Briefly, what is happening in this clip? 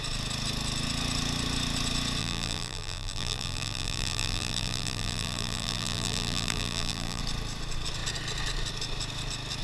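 Engine of a 2x2 all-wheel-drive off-road motorcycle running under way, its note rising and falling with the throttle and dipping briefly a few times.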